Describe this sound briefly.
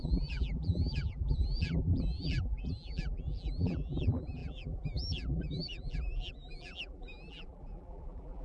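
Steppe eagles calling at the nest.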